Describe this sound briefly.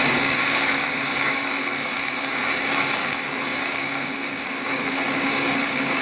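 Short-circuit MIG welding arc, .035 in. E70S-3 steel wire under 75/25 argon/CO2, running steadily as an automatic Boa308i bore welder's torch lays weld around the inside of a small hole.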